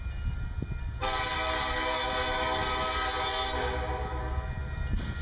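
Union Pacific freight locomotive's air horn sounding one long blast of about two and a half seconds, starting about a second in, as the train approaches a grade crossing, over a steady low rumble of the train.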